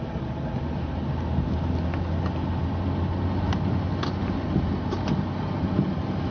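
Car engine and road noise while driving: a steady low hum with a few light clicks.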